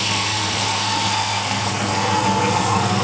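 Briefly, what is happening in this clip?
1999 Dodge Ram's 5.9-litre V8 idling steadily while it warms up after a cold start, running evenly with no sign of a misfire.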